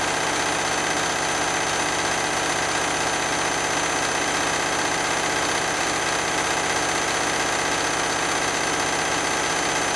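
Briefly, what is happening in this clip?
Candy front-loading washing machine spinning at a steady speed: an even motor whine over a drum hum, holding the same pitch and level throughout.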